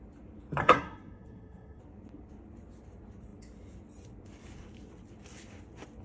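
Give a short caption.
Hands squishing and gathering a sticky, risen dough in a stainless steel bowl: soft wet squelches and scattered small knocks against the bowl.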